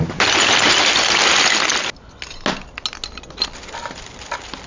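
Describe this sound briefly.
Charcoal fire crackling and popping as it is fanned by hand.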